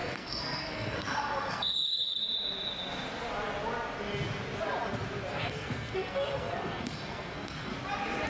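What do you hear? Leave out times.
Basketball bouncing on a gym's hardwood court amid the talk of players and spectators in a large echoing hall.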